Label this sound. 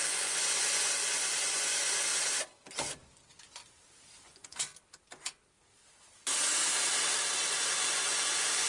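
drill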